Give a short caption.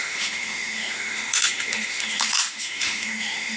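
Sharp plastic clicks and knocks from a cordless drill body being handled and a test lead with an alligator clip being fitted to it, scattered irregularly, over a steady faint hum.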